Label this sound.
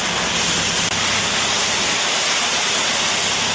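waterfall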